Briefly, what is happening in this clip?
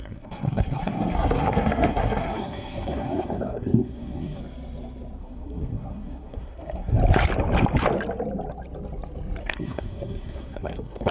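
Scuba diver breathing underwater through a regulator: a hissing inhale.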